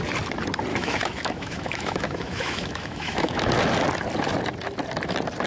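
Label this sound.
water splashing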